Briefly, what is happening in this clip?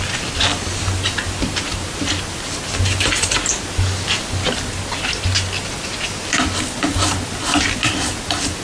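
Rubber-gloved hands wiping and scrubbing painted wooden bannister spindles with a damp cloth and a small brush: many short rubbing and scratching strokes, with water splashing as the cloth is wrung out in a plastic bowl.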